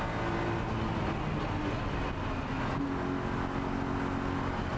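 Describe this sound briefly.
BMW E36 race car's M52B25 2.5-litre straight-six under full throttle, heard from inside the stripped cabin.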